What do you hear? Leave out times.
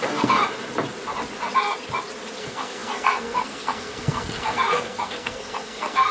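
A large honeybee colony buzzing in a steady drone, the bees disturbed and swarming over their cut-out nest box and comb. A hen clucks in short, frequent calls over it.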